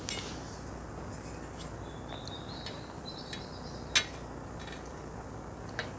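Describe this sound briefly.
Hand marking-out on a steel beam: faint scattered scrapes, taps and clicks of a square and pencil worked against the steel, with a few sharper clicks, over a low steady hum.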